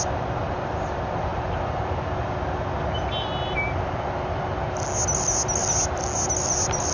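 Male Anna's hummingbird singing: a short run of very high-pitched, rapid notes at the start and a longer run about five seconds in, over a steady background hiss.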